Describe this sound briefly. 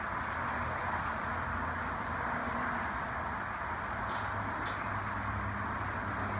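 Steady outdoor background rumble like distant road traffic.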